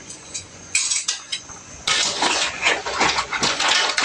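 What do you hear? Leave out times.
Metal utensil clinking and scraping against a wok of boiling seafood, with shells clattering, as shrimp and mussels are scooped out of the boiling water.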